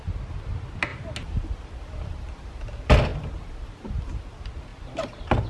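A wooden screen door with a latch: a couple of latch clicks, then the door banging shut about three seconds in, followed by two lighter knocks about two seconds later.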